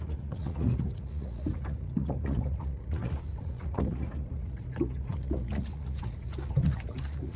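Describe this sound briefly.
Low steady hum of a small fishing boat's engine running at idle, with frequent irregular splashes and taps of water against the hull.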